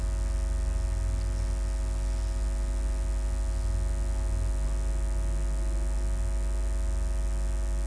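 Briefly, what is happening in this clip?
Steady electrical mains hum with a layer of hiss, picked up by a poor-quality microphone.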